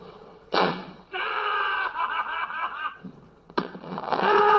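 Two handgun shots about three seconds apart, each followed by excited screams of delight and laughter.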